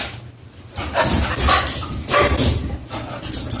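Dog vocalizing: several short, high calls start about a second in, with quiet before them.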